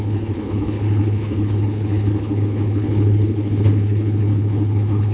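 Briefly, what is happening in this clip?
Alsthom diesel-electric locomotive no. 4415 running under heavy throttle as it accelerates rapid train 167 past.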